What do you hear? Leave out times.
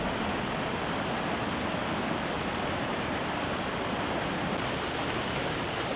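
Rushing whitewater of a mountain stream, a loud steady rush of water.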